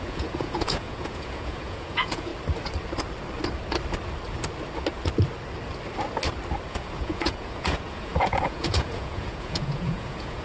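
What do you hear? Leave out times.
Wooden jigsaw puzzle pieces clicking and clacking against each other and the table as they are picked up, slid and set down: irregular sharp taps.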